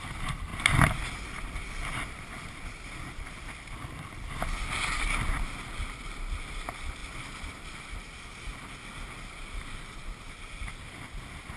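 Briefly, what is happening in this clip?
Skis turning down a steep snow couloir: swishing and scraping of the skis on snow that swells with each turn, over wind on the microphone. A couple of sharp knocks cut through.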